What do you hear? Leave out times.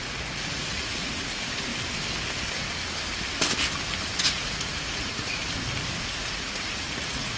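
Steady rain falling, an even patter of drops.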